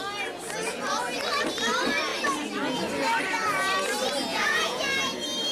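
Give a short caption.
A group of young children talking and calling out at once, their high voices overlapping without a break.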